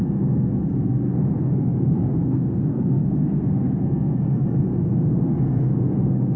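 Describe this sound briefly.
Steady cabin noise of a Fokker 70 in cruise, heard right beside its rear-mounted Rolls-Royce Tay turbofan: a constant low drone of engine and airflow.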